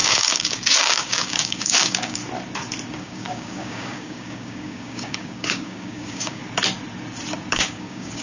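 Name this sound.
card pack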